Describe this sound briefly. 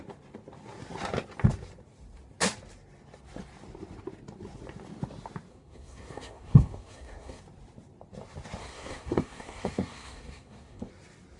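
Zips of tall black boots being drawn up as they are pulled on.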